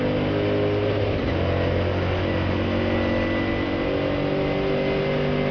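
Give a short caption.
Stock Car race car's V8 engine heard from inside the cockpit, its pitch stepping up and down.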